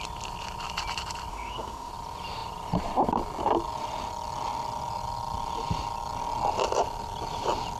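Hands handling a model speedboat's hatch cover: two short clusters of sharp knocks and scrapes, the louder one about three seconds in and another near the end, over a faint steady high tone.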